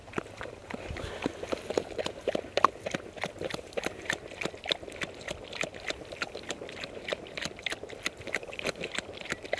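English setter licking and chewing at a hand held to its mouth: an irregular run of small wet clicks and smacks, several a second.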